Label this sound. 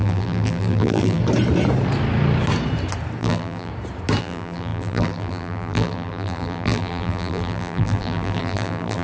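basketball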